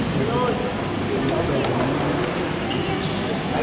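Indistinct distant voices over the steady background noise of an indoor sports hall, with a few faint clicks.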